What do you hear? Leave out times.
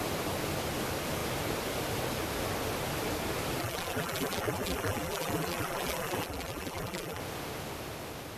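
Mountain river rushing over a small waterfall and boulders: a steady, loud roar of water.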